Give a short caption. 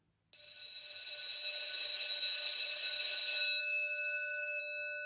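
Electric school bell ringing.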